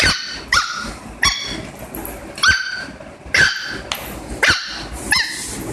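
Pomeranian puppy barking: a run of about eight high-pitched yaps, roughly one a second.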